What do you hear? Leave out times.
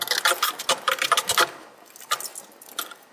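Metal enclosure-frame tubes clinking and scraping against each other and the table as they are handled and pushed into plastic corner connectors: a dense, uneven run of clatter with many sharp clicks.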